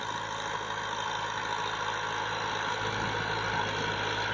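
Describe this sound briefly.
Kubota M6040SU tractor's four-cylinder diesel engine running steadily under load while disc-ploughing, growing louder as the tractor comes closer.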